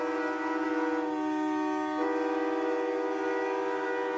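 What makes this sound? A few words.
air horn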